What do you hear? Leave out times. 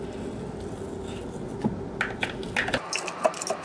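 Kitchen utensils clinking and tapping against glass and dishes.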